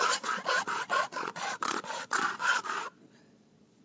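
Small metal food can rubbed top-down on a concrete driveway, scraping in quick back-and-forth strokes, about four to five a second, grinding away the rim seam to open the can without an opener. The scraping stops suddenly about three seconds in.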